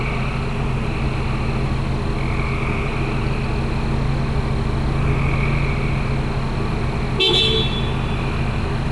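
A car horn gives one short toot about three-quarters of the way through, over a steady low hum.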